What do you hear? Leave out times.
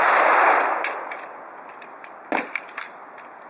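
Handgun shots fired at practical-shooting targets.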